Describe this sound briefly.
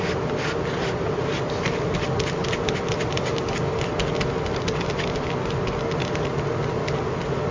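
Foam sponge dauber dabbing and brushing wet Mod Podge over a napkin on paper.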